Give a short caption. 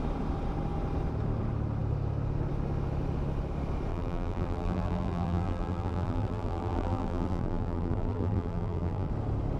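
Suzuki V-Strom 650 XT's 645 cc V-twin engine running under way, with steady road and wind rumble.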